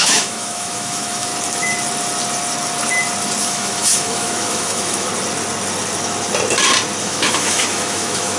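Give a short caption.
Prawns frying under a glass lid in a frying pan, a steady sizzle, with a series of sharp clinks and knocks of cookware scattered through it.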